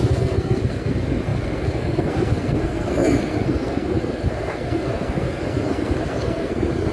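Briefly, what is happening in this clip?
Yamaha NMax 155 scooter's single-cylinder engine running at a steady cruising speed, heard from the rider's seat.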